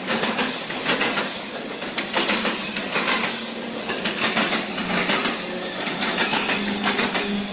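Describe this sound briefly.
Empty CSX boxcars of a freight train rolling past at close range.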